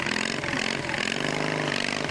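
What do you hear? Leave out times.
Riding lawn mower engine running hard under load, its pitch rising and falling with the throttle as the mower drives through snow.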